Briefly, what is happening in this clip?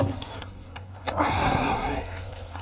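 A bowfishing shot: a sharp, loud snap as the bow is released and the arrow goes into the water.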